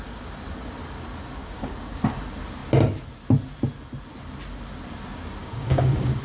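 Kitchen tongs knocking against the frying pan and hob as they are set down: a few short knocks, the loudest about three seconds in, then a duller knock near the end.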